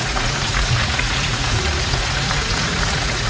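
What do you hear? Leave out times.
Croaker fish pieces deep-frying in hot oil: a steady sizzle with small crackles scattered through it.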